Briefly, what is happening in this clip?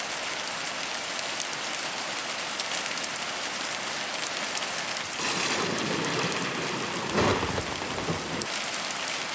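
Heavy summer rain falling steadily on a garden and a hard tabletop.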